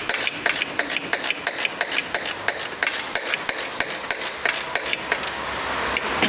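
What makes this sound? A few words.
ratchet wrench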